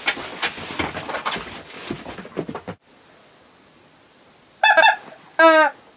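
A cat scrabbling and rustling on a quilted rug as it pounces on a stuffed toy, cut off abruptly. Near the end the squeezed sound toy honks twice, loud and short, the second call falling in pitch.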